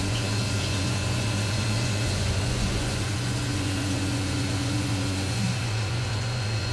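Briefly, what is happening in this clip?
Tormach 1100MX CNC mill drilling an aluminium block with a 1/8-inch drill at about 6,100 rpm under flood coolant.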